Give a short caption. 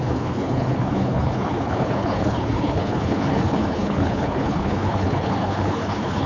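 Steady low rumble of road traffic.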